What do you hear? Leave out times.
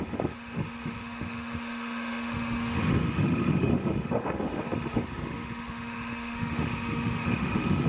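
Bryant heat pump outdoor unit running in defrost, its Bristol reciprocating compressor giving a loud steady hum with higher steady whining tones. Gusts of wind buffet the microphone throughout.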